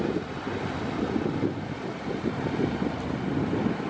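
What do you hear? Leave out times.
A water-powered jetpack in flight: the engine of the craft pumping it runs hard while the water jets rush and spray down onto the sea, with wind buffeting the microphone.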